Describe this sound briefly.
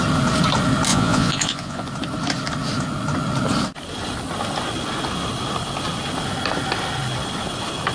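Scattered light clicks and taps of small brass and steel locomotive valve parts being handled, over a faint workshop background.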